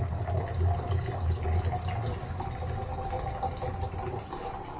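Water running from a kitchen tap into a cup, with a faint tone that rises slightly in pitch as the cup fills.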